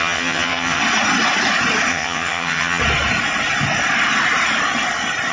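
Floodwater rushing over a river barrage's concrete weir, the river in flood near danger level: a steady, even rush of water noise, with a brief low rumble about three seconds in.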